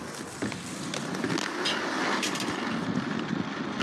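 Wheels rolling over skate-park concrete, with a loud sharp clack about one and a half seconds in and a few lighter clicks around it.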